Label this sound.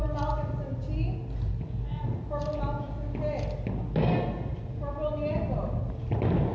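boot stamps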